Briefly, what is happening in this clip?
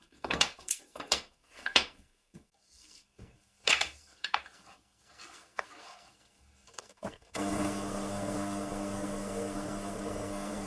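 Wooden workpieces being handled on a bench: a run of knocks, taps and rubbing sounds.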